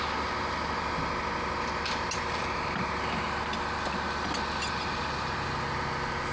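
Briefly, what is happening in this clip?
Flatbed tow truck's engine idling steadily.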